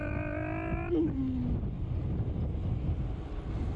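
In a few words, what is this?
shout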